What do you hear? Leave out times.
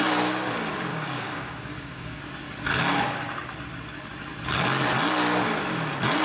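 Mercedes-AMG GT's 4.0-litre twin-turbo V8 revved in quick blips while stationary, through an Fi Exhaust catless downpipe and valved cat-back muffler with the valve open. Each rev rises sharply and falls back toward idle, about fifteen times, often two or three in quick succession.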